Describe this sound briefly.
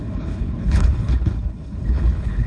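Cabin noise of a Boeing 737-800 rolling out and slowing on the runway after landing: a steady deep rumble from the wheels and CFM56-7B engines.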